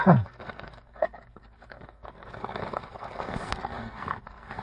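Plastic sheeting on a crawl-space floor rustling and scraping as a person crawls over it, with a short low grunt-like voice sound at the start and a single knock about a second in.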